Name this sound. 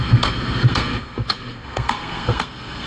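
auto body repair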